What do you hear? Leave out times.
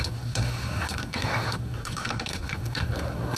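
Volvo XC90 electric power seat motor running as the seat adjusts, a steady low drone with scattered clicks and ticks, the seat being worked from its newly swapped control switch.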